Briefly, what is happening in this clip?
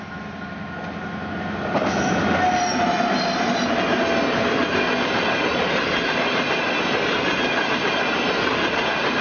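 Diesel-hauled long-distance passenger train passing at speed over a level crossing, its wheels clattering over the rail joints and the crossing.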